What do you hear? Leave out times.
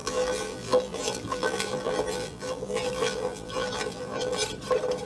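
A wooden spoon stirring sugar into liquid in a metal pot, with irregular scraping and light knocks against the pot's sides and bottom.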